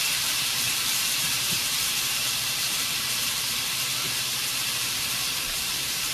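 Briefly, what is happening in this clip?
New York strip steaks sizzling in a hot grill pan.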